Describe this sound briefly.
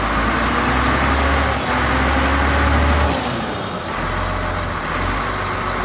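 Shantui SD16 crawler bulldozer's diesel engine running loud, with a deep rumble. Its revs rise and fall repeatedly as the dozer moves about on its tracks.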